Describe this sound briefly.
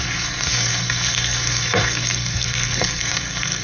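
Sliced red onion rings sizzling steadily in a nonstick frying pan.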